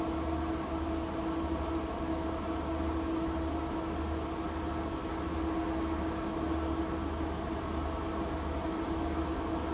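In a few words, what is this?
angle grinder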